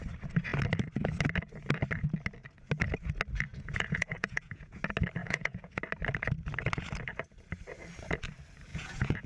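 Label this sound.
fire hose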